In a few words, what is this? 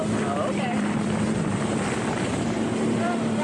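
jet ski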